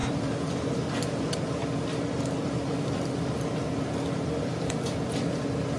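Steady machine hum in a commercial kitchen, with scattered light clicks and taps as whole raw fish are handled and cleaned in steel trays.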